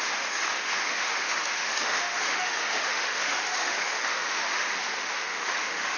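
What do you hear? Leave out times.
Audience applauding steadily, sustained clapping throughout, with a few faint whoops.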